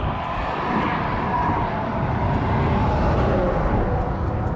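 Road traffic passing on the bridge, a steady rush that swells to its loudest about three seconds in and eases off again.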